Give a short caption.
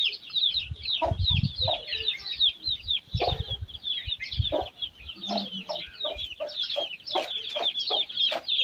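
Chickens clucking with short repeated calls over a constant chorus of quick, high chirping in a farmyard.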